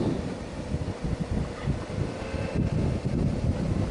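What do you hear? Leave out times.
Suzuki V-Strom 650's V-twin engine running at low speed on a dirt trail, a steady hum under uneven low rumble and wind buffeting on the bike-mounted microphone.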